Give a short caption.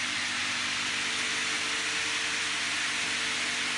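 Aluminium glazing-profile milling machine running: a steady hiss with two faint steady hums beneath it and no separate cutting strikes.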